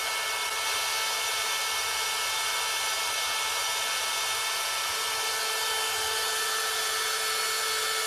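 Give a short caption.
Parkside PALP 20 A1 cordless 20 V air pump running steadily, blowing air into an inflatable paddling pool.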